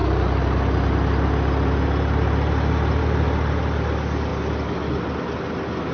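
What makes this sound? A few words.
truck engine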